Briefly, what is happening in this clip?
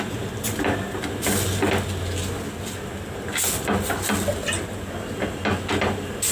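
A hand spreading water over a bhakri on a hot iron tawa: irregular light taps, knocks and clinks of hand, griddle and a steel water vessel, a dozen or so, some sharp.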